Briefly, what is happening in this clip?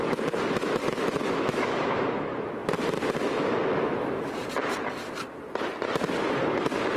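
Professional fireworks display.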